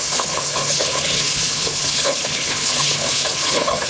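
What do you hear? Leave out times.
Bacon sizzling in hot oil in an aluminium stockpot while it is stirred, the spoon scraping and tapping against the pot. The strong, steady sizzle is the sign that the pan was hot enough before the meat went in.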